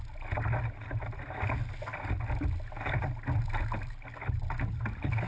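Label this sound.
kayak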